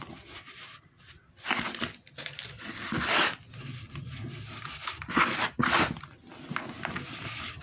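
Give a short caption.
Dry sand-and-cement mix crumbled and rubbed between the hands: gritty crunching and rustling that comes in repeated uneven surges.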